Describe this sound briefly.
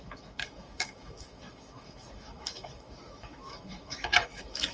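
Kitchen knife slicing through raw chicken breast on a wooden chopping board: faint scattered clicks and taps.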